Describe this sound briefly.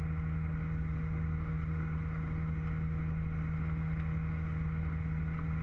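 Motorboat engine running steadily at an unchanging pitch as the boat cruises, with a constant low hum.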